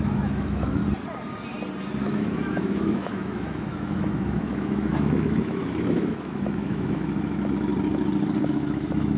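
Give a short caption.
City street ambience: a steady hum of road traffic, with passers-by talking and faint footsteps on the paving.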